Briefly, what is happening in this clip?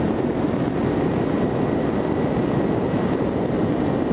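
Wind rushing over a GoPro mounted on a Skywalker FPV model plane in flight, with the steady drone of its electric motor and propeller and a faint high whine.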